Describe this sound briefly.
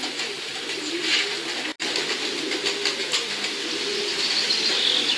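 Domestic racing pigeons cooing in a steady, wavering low warble.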